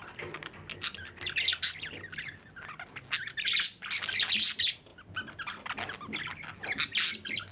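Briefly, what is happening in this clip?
Budgerigar chattering and warbling: a steady stream of quick chirps and squeaks, with louder sharp calls scattered through.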